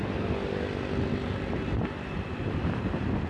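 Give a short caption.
Steady road and wind noise from riding along a highway in traffic.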